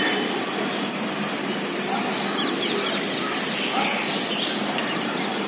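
Birds of a large flock calling over one another in scattered short calls, over a steady high-pitched insect-like buzz.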